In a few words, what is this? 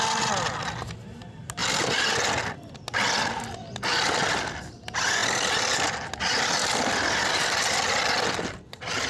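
RC car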